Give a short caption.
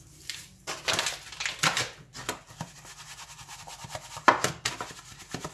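A plastic tub being shaken and tilted on a wooden board to coat chicken rolls in flour: a series of scrapes and knocks.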